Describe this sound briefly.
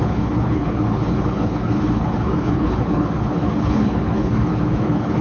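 SLM Re 420 (Re 4/4 II) electric locomotive running along the line, heard from its cab: a steady hum over the even rolling noise of wheels on rail.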